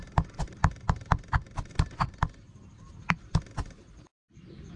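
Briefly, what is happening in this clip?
Stone pestle pounding garlic in a heavy stone mortar.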